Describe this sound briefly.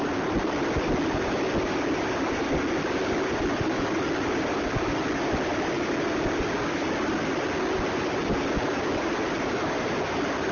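Helicopter flying low overhead: a loud, steady rotor and engine noise with no letup.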